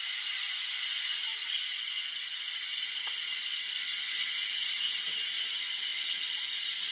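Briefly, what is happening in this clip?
Electric log saw running and ripping through a log as it is pushed along the bed, a steady high whine and hiss that holds the same pitch.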